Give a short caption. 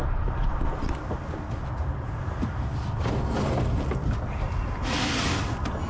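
Knocks, taps and scrapes as interlocking plastic deck mat tiles are pressed into place and a portable plastic fuel tank is shifted onto them, over a steady low rumble.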